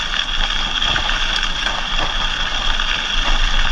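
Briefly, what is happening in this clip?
Rocky Mountain Thunderbolt mountain bike rolling fast on a dirt forest trail: steady tyre and trail noise with constant small jolts and rattles.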